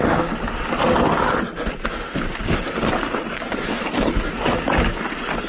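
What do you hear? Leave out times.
Mountain bike riding down a rocky trail: tyres crunching over gravel and stones, with frequent sharp knocks and clattering of the bike over rocks throughout.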